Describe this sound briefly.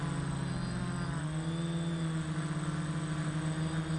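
Custom-built quadcopter's electric motors and propellers buzzing loudly, heard from the camera on its own frame.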